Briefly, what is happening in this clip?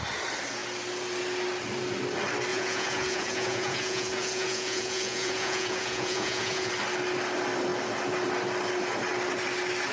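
Heavy-duty K9 dog dryer blowing air through a thick coat.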